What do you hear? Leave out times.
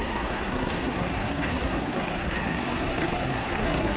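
Steady low rumble of idling vehicle engines, with street noise.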